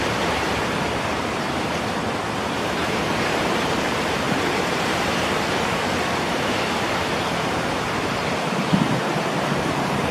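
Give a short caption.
Steady rushing wind noise outdoors.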